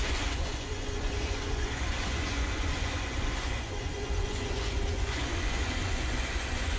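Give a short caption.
Dennis Trident ALX400 double-decker bus under way, heard from the upper deck: a steady low engine and road rumble.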